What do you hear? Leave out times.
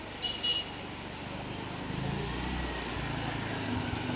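Auto-rickshaw engines running as they drive through floodwater, with water splashing around the wheels.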